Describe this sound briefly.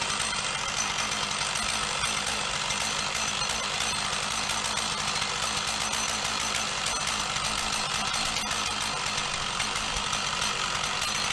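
Chainsaw on a chainsaw mill idling.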